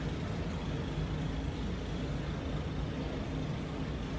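Twin inboard engines of a 2001 Carver 444 motor yacht idling steadily at about 530 rpm, freshly started from cold.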